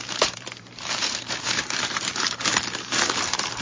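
Clear plastic bag holding model-kit sprues crinkling and crackling in irregular bursts as it is handled, with a brief lull about a second in.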